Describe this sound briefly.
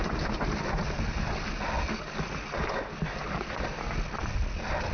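Propain Tyee 29er enduro mountain bike rolling fast down a wet dirt trail: tyres rumbling over the ground with irregular rattles and clatter from the drivetrain and frame over bumps.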